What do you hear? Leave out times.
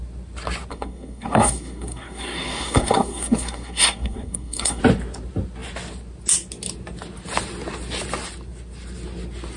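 Paper rustling as the pages of a small notebook are turned and handled, with a ballpoint pen scratching across the paper and a few sharp clicks and taps.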